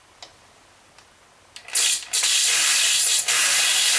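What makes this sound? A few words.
electric drill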